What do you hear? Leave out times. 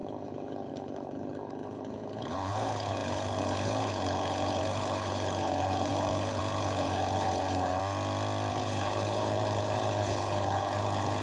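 Two-stroke chainsaw idling.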